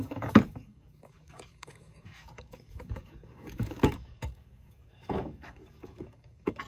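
Plastic clicks, knocks and rustles of a car airbox being worked by hand: the stock paper air filter is lifted out and a red high-flow drop-in filter is fitted in its place. The knocks come in short clusters, the loudest right at the start and a second after it.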